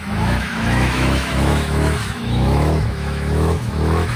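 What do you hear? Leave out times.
Pickup truck engine revving hard during a burnout, the revs rising and falling repeatedly, with the rear tyres spinning on the pavement.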